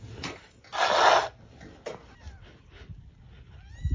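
A kitten gives a short, high, arching mew near the end. The loudest sound comes about a second in: a half-second rasping noise.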